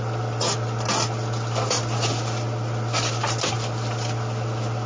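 Clear protective plastic wrap crinkling and crackling as it is peeled off the sides of a 3D printer's enclosure, about five short sharp crackles, over a steady low hum.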